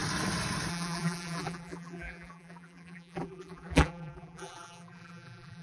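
Wet laundry being handled in the spin tub of a twin-tub washing machine, then a sharp knock about three and a half seconds in as the lid shuts, followed by a steady low hum of the spin-dryer motor starting.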